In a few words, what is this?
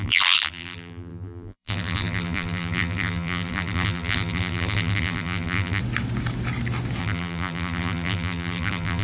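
rabbit chewing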